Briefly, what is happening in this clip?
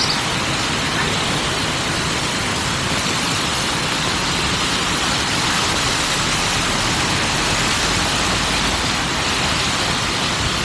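Steady rushing outdoor background noise, even from low to high pitches.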